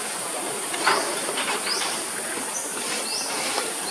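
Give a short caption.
Steady high-pitched insect chorus.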